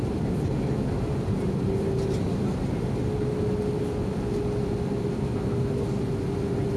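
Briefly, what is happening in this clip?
Cabin noise of an Airbus A330-200 taxiing: a steady rumble with a droning hum that wavers slightly in pitch.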